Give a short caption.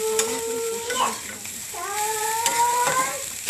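Mixed vegetables sizzling in oil in a metal kadai, with a spatula scraping and clicking against the pan as they are stirred. A high voice-like sound glides up and down at times in the background.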